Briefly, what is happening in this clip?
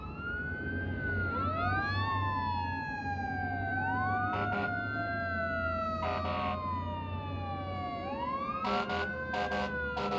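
2003 E-One Cyclone II fire engine on an emergency run: its siren wails, rising and falling over and over, over the low rumble of the engine. It gives a few short horn blasts.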